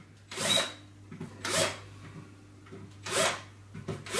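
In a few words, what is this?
cordless drill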